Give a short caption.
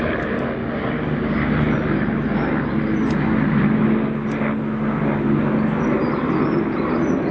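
Leonardo AW169 twin-turbine helicopter flying overhead: the steady sound of its main rotor and engines, holding level throughout.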